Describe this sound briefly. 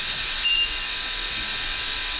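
Steady high hiss.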